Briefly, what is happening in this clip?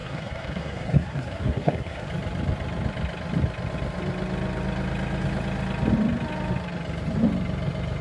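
John Deere 3033R compact tractor's three-cylinder diesel engine running.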